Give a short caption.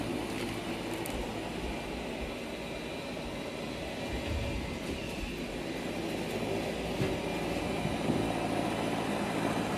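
iRobot Roomba 675 robot vacuum running on carpet: a steady motor and brush whir.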